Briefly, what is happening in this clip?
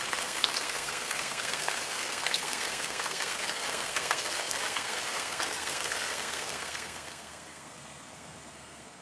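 A curtain of water pouring down in many thin streams and splashing onto the ground, a dense, even rain-like hiss.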